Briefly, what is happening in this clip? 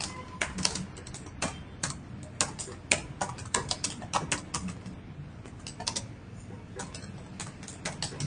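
Computer keyboard typing: quick, irregular key clicks at a low level, over a low steady electrical hum.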